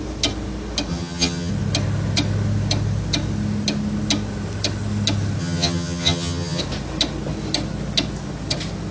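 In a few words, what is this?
cuckoo clock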